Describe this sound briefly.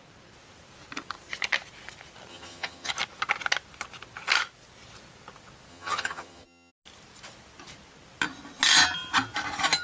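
Small metal and plastic parts and hand tools handled on a worktable: scattered irregular clicks and taps.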